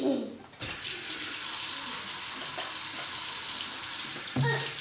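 Water running from a tap into a sink: it is turned on suddenly about a second in and then runs steadily. A short loud sound breaks in near the end.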